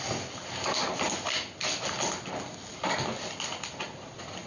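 Rustling and scraping of a cardboard toy box and its packaging being handled and pulled at, with irregular sharp taps and knocks.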